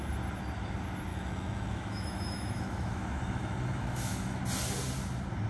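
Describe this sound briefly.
Fire truck's diesel engine running at idle.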